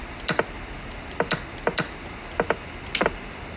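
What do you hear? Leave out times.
About twenty quick, irregular clicks and knocks of fast online chess play: mouse clicks and the board's piece-move sounds as moves are made against a running clock.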